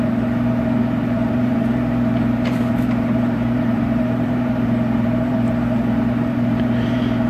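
A steady low electrical hum, even in pitch and level throughout, with a faint tick about two and a half seconds in.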